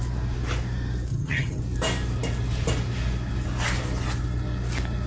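A spoon stirring semolina kesari in a pan, with a few scattered clinks and scrapes against the metal, the loudest about one and a half seconds in. A steady low hum runs underneath.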